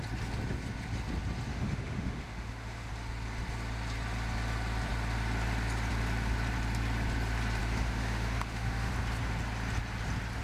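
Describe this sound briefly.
Kubota compact tractor engine running steadily under load, driving a PTO-driven rotary row tiller that churns through soil.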